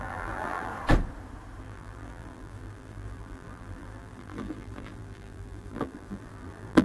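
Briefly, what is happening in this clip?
Steady low road and engine rumble inside a car's cabin, broken by scattered sharp knocks and thumps.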